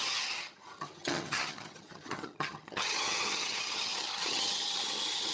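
Clatronic electric mini chopper whirring as it grinds pecans toward a fine powder. It stops about half a second in, a few knocks follow as the chopper is handled, and it starts again about two and a half seconds in; its whir shifts slightly about four seconds in and then runs steadily.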